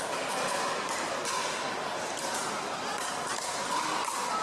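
Pickleball paddles hitting a hard plastic ball in a doubles rally: about a dozen sharp, irregular pops echoing in a large gym, over a steady background of distant voices.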